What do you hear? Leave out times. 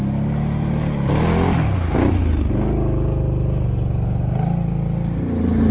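ATV engine revving hard under throttle.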